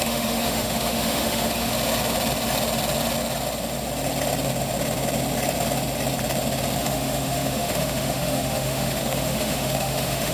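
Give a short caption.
Fendt combine harvester running steadily while cutting wheat, its engine and threshing gear making a continuous heavy hum.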